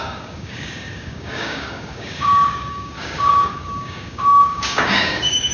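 Workout interval timer counting down: three short beeps about a second apart, then a longer, higher-pitched beep near the end that marks the start of the round. Heavy breathing comes between the beeps.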